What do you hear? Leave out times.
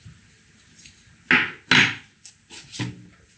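Handling noises of espresso barista tools: sharp knocks and clicks of a coffee distributor and tamper being set on and lifted from a tamping station, with the scrape and rustle of a cardboard box being opened.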